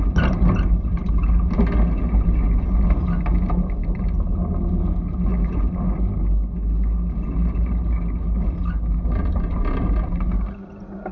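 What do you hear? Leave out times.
Electric trolley car running along the track, heard on board: a steady rumble of wheels on rails and motors with scattered sharp ticks.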